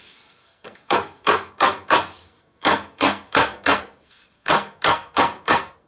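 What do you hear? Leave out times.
Mallet knocking a wooden chair leg home into a Sam Maloof-style leg-to-seat joint.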